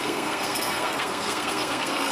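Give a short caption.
A team of draft horses dragging a loaded, truck-mounted pulling sled over a dirt track.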